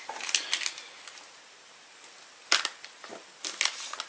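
Scattered light clicks and rustles of small items being handled, with a sharper click nearly three seconds in.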